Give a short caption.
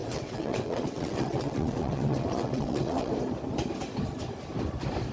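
Class S12 diesel multiple unit running along the track, heard through an open window: steady rolling noise with repeated wheel clatter and knocks over the rail joints.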